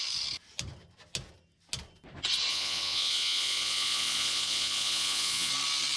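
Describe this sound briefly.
A power tool running on the exhaust bolts in one long continuous run.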